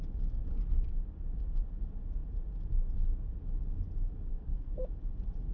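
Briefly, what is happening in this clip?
Inside a moving car.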